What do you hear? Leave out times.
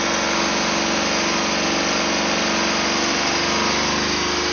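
New Holland 3630 tractor's diesel engine running steadily at raised revs.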